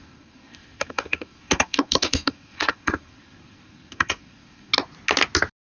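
Computer keyboard being typed on: short irregular runs of key clicks that stop just before the end.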